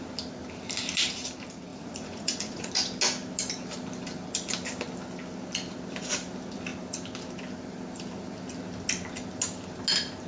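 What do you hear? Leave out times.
Close-up eating sounds of someone eating spicy seasoned raw crab by hand: irregular wet smacking, sucking and crackling clicks as the crab pieces are bitten and sucked, over a steady low hum.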